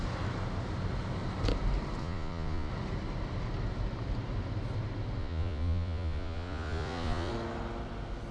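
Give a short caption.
Car cabin noise on the move.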